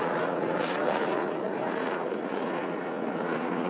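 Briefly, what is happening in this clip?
Jet noise from the two J79 turbojets of an F-4EJ Kai Phantom II fighter flying a display overhead, a continuous rush with slowly sweeping tones.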